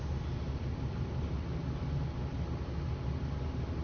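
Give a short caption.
Gillig transit bus heard from inside the passenger cabin: a steady low engine and drivetrain rumble, with a faint steady hum above it.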